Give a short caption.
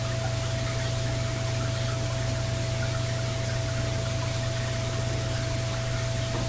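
Digitally boosted background noise of a Sony ICD-PX370 voice recorder: a steady hiss with a low electrical hum and a thin steady tone above it, and no voice in it.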